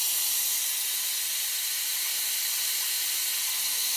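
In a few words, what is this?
brake bleeder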